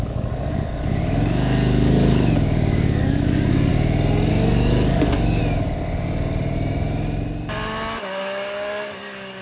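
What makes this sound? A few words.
motorcycle engine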